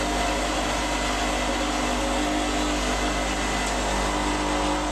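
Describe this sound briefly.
Ascaso Steel espresso machine's vibratory pump running steadily while a shot of espresso is extracted.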